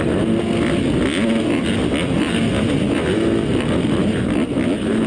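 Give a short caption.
Dirt bike engines, the rider's own Kawasaki KX250F four-stroke among them, running at the starting gate: a steady, muffled low rumble.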